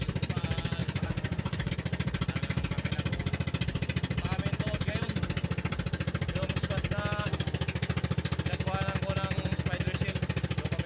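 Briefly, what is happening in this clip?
Engine of a motorized outrigger boat (bangka) running steadily while the boat travels at speed, a loud, rapid pulsing drone.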